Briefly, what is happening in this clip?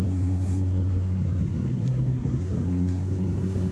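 420-horsepower jet boat engine running at low throttle, a steady low drone.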